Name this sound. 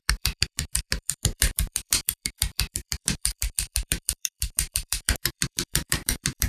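sprue nippers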